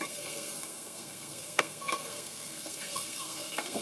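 Mutton and onions sizzling steadily in a pressure-cooker pot over a high gas flame. A wooden spatula stirs them and knocks against the pot a few times, most sharply a little under two seconds in.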